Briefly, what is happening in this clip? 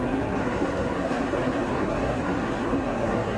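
Hurricane Irene's wind and rain blowing hard, a loud unbroken rush with heavy buffeting on the microphone.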